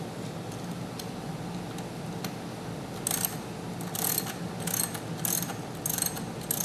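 Socket ratchet wrench clicking as it turns a bolt in the step's actuator linkage: a few faint clicks at first, then from about halfway about six short bursts of ratcheting roughly half a second apart.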